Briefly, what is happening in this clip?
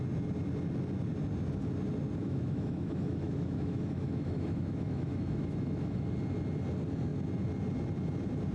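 Cabin noise inside an Embraer E190 jet airliner in flight, its CF34 turbofan engines running steadily: a low rumble with faint steady whines on top.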